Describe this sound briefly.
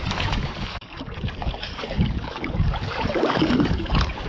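Wind buffeting the microphone over choppy sea water splashing around a small boat, with irregular gusts and knocks.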